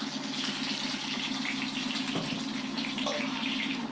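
Oil sizzling steadily in a steel kadai as chillies fry, over a steady low hum. There is one knock about halfway through, and the sizzle falls away near the end.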